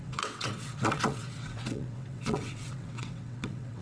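Handheld single-hole paper punch clicking through cardstock, with several short sharp clicks and paper rustles as the card is handled and turned, over a steady low hum.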